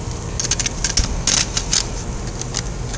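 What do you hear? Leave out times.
Handling noise from an airsoft MP5 and its magazine: a series of sharp plastic-and-metal clicks and short rattles.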